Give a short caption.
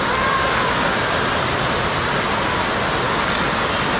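Fast, turbulent river rushing past, a steady, even wash of water noise.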